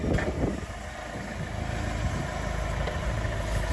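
Engine of the machine lifting the load running steadily and growing slightly louder toward the end, with a sharp metal clunk at the start as the heavy steel square drive sub is dropped into the auger's square drive box.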